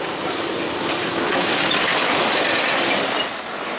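Heavy container truck passing close by on a wet road, its tyres and trailer making a loud, noisy rumble that builds to its loudest about two to three seconds in and then eases as it goes by.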